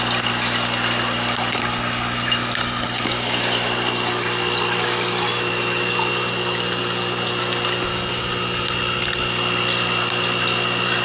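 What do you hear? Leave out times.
Aquarium aeration running: air bubbling up through the tank water over a steady low pump hum, with a few faint clicks.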